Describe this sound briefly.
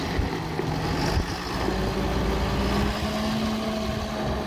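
A John Deere 7830 tractor's 6.8-litre six-cylinder diesel engine running as the tractor drives past on a test drive.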